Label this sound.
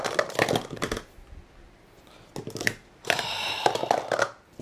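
stacking cups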